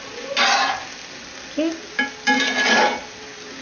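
Spatula stirring chickpeas in sweet-and-sour sauce in a cast iron skillet, with two loud scraping sweeps, one about half a second in and a longer one around the three-second mark, over a steady sizzle of the sauce cooking down.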